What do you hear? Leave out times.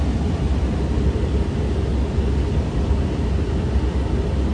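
Cessna 172 Skyhawk's piston engine and propeller running steadily in flight, heard inside the cabin as a constant low drone.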